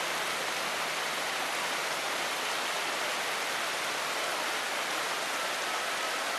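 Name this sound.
sleigh bells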